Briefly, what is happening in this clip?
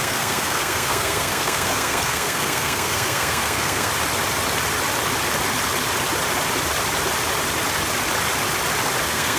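Water spilling over the stone ledges of a small garden waterfall and splashing into the pool below, a steady, even splashing with no change.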